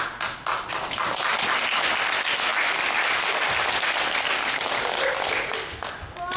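Audience applauding, starting with a few sharp claps, swelling to a full steady round of clapping and dying away near the end.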